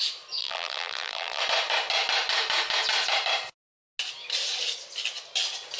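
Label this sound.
trowel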